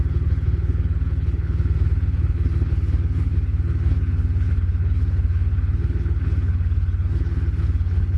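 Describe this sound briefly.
2003 Chevrolet Impala LS's 3.8-litre 3800 Series II V6 running at low revs through a high-flow cat, resonator and dual Flowmaster mufflers, giving a deep, steady exhaust rumble with no big revs.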